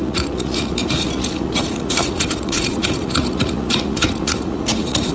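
Silicone spatula stirring raw basmati rice with sliced onion and bell pepper in a glass baking dish: faint, irregular ticking and scraping of the dry grains against the glass.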